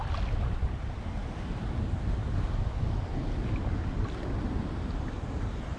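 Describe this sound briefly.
Wind buffeting the microphone over choppy sea waves washing around a wader.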